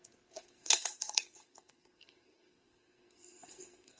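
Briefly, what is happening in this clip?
Poultry shears crunching through the bones of a raw chicken's backbone as it is spatchcocked.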